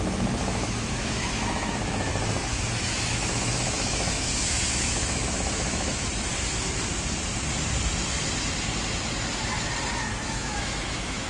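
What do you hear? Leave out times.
Outdoor town ambience.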